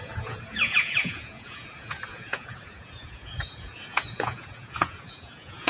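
Rural outdoor ambience: birds chirping, with a few quick falling chirps about half a second in, over a faint high pulsing trill. Scattered light clicks and taps.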